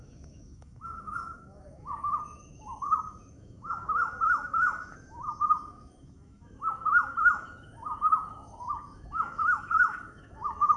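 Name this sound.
bird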